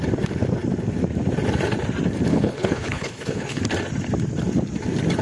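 Mountain bike rolling fast over a loose, stony dirt track: tyres crunching on gravel and the bike rattling and knocking over stones, with wind buffeting the microphone.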